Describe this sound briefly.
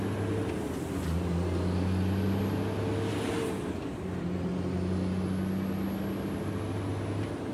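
Shacman F3000 heavy truck's diesel engine heard from inside the cab, pulling a heavy load. The engine note breaks off and picks up again several times as gears are changed, with short hisses of air.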